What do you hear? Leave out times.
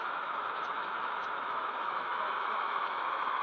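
Steady running noise of an O gauge (7 mm scale) model train, its wheels running on the rails with the motor whirring.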